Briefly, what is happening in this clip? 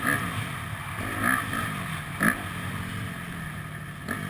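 Motocross bike engine revving up and falling back again and again as the rider works the throttle and gears over the track.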